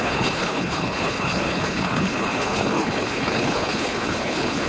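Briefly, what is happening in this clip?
Radian electric motor glider's brushless motor and propeller running under power, heard from a camera mounted on the fuselage: a steady motor whine over a loud rush of airflow. The whine steps up and down in pitch a few times.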